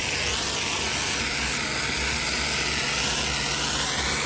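Hot-water pressure washer spraying high-pressure water onto concrete: a steady, even hiss of the spray, with the washer's engine humming underneath.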